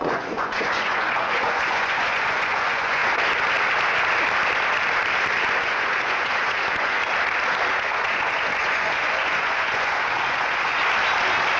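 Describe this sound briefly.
Theatre audience applauding.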